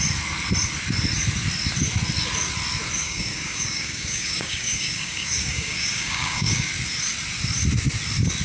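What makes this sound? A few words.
insect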